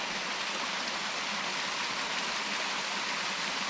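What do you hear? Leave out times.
Steady rush of a waterfall on a creek, a continuous hiss of falling water. Its loudness steps up and down slightly a few times.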